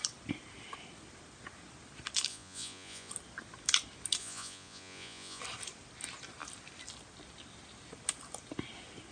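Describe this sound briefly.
Close-up, quiet chewing and biting of a slice of pepperoni pizza: irregular wet mouth clicks and smacks.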